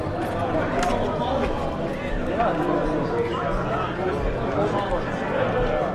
loggia, Oprtalj, Croatia - small talks
sunday, antique market, slowly walking through indoor (loggia) and outdoor ambiences, voices - small talks, bargaining, cars, moped, steps